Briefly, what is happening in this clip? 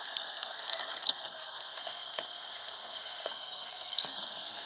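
Steel cable running through the cable rocket's pulleys as the log carriage travels along the line.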